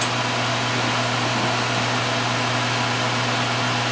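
Steady low hum over an even hiss, with a few faint light ticks.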